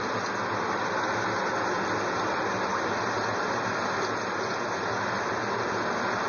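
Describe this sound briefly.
Water pouring from a hose and running over a surface, a steady splashing rush.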